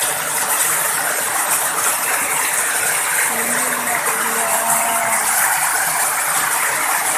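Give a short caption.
Fast, muddy floodwater rushing along a narrow open channel beside a concrete-block wall: a steady, unbroken gushing.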